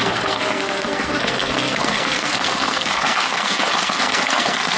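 A small creek trickling and splashing as it spills out of a wooden culvert and down over rocks in a little cascade, a steady rush of running water.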